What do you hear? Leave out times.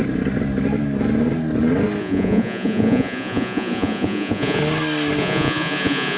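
Off-road motorcycle engine running at low revs while ridden slowly.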